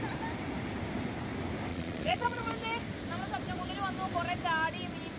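A stream rushing white over rocks, a steady noise. A person's voice comes in over the water about one and a half seconds in and runs on to the end.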